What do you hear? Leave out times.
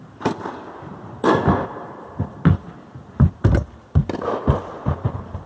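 Tennis balls struck with rackets in an echoing indoor tennis hall: a few ball bounces on the court.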